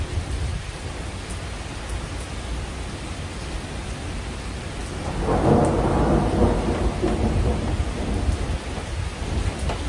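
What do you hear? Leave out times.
Steady rain during a thunderstorm, with a low rumble of thunder underneath.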